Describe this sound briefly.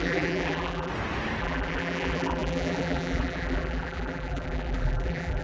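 Low, steady engine rumble and road noise of a motor vehicle, with two broad swells of passing-traffic noise.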